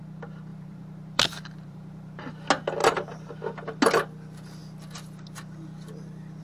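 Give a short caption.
Metal clinks as an adjustable wrench works the retaining nut on the wire-spool spindle of a MIG welder and is lifted off.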